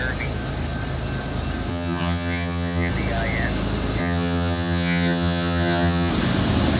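CN freight train's diesel locomotives approaching: a low rumble that grows steadily louder.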